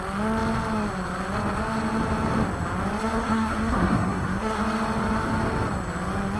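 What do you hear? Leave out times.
Quadcopter drone's motors and propellers humming.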